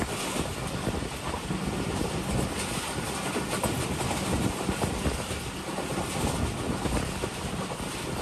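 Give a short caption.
Passenger train running at speed: a steady rumble and rattle of the coach wheels on the rails, with irregular knocks and a faint low hum that comes and goes.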